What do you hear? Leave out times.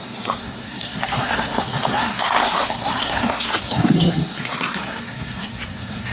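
Water splashing and sloshing as macaques swim and wade through shallow water.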